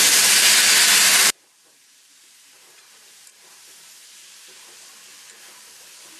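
Loud sizzle as chopped ridge gourd drops into hot oil and fried onion in a kadhai, cutting off abruptly about one and a half seconds in. After that, only faint light ticks of a spatula stirring the vegetable in the pan.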